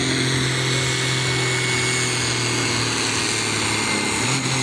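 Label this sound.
tractor engine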